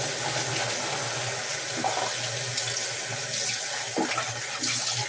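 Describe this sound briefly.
Bathroom sink faucet running steadily into the basin, with a few small splashes and knocks as things are rinsed under it.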